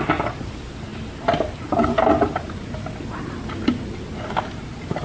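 A handful of irregular light knocks and clatters, about six spread over several seconds, with a cluster of them in the second and third seconds.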